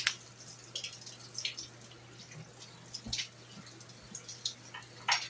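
Hands patting and shaping a raw ground-beef patty stuffed with cheese: soft, irregular smacks and squishes scattered through a quiet stretch.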